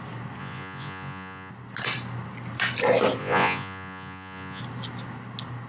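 Small plastic clicks and rustling as a BlackBerry Bold 9000 smartphone is handled: one sharp click about two seconds in, then a cluster of clicks and rustles, with a few faint ticks.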